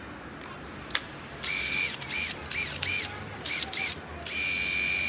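Cordless impact wrench running unloaded, its trigger pulled in several short bursts that each rise and fall in pitch as the motor spins up and down, then held for a run of about a second that cuts off suddenly. A single click comes shortly before the first burst.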